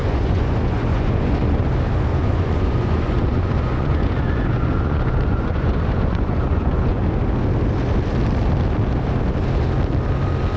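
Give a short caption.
Go-kart engine running flat out during a race, heard from a camera mounted on the kart.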